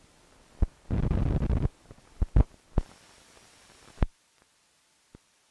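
Pops, clicks and a short crackling burst from the end of an old film's optical soundtrack, followed by a band of hiss that cuts off abruptly about three and a half seconds in, leaving dead silence.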